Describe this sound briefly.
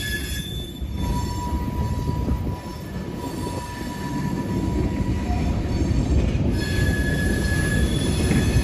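Freight cars rolling slowly past at close range, their wheels rumbling on the rails and squealing in thin, steady high tones.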